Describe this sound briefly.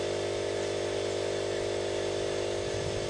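Spray-painting equipment running: a steady machine drone with a strong hum that holds unchanged in level throughout.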